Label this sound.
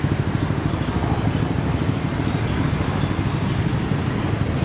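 road traffic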